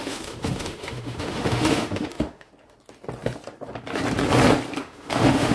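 Kraft paper bag rustling and crinkling as it is handled and rummaged through by hand, in two spells with a short lull just before halfway.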